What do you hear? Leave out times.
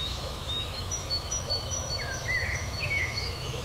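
Dawn chorus of songbirds in a spring forest.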